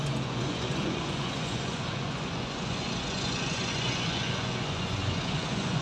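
A steady low hum under faint background noise, with no distinct events.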